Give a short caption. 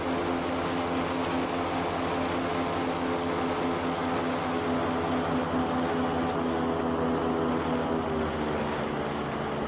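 Airboat engine and propeller running steadily at speed, loud.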